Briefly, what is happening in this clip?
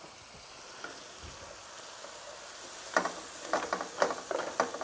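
A wooden spoon stirring and scraping through lobster meat and vegetables sautéing in butter in a frying pan, over a faint sizzle.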